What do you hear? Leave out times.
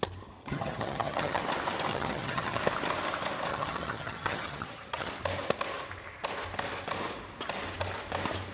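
A few tennis ball strikes and footsteps on the court.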